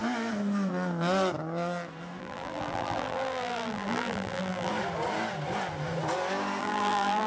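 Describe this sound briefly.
Rally cars at speed on a tarmac stage, one after another, their engines revving hard with the pitch climbing and dropping through gear changes and on and off the throttle.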